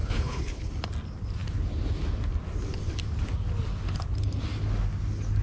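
Steady low rumble of wind and handling noise on the camera's microphone, with a few faint, sharp clicks spread through it.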